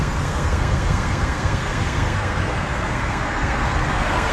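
Steady traffic noise from cars on a rain-wet avenue: tyres hissing on wet pavement over a low engine rumble, swelling slightly near the end.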